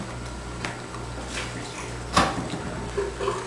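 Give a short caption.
Metal muffin tin clattering and knocking as a dog noses and shifts the balls in its cups to get at treats underneath.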